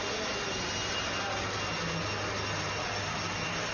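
Hair dryer running steadily: an even rushing of air with a faint high whine from the motor.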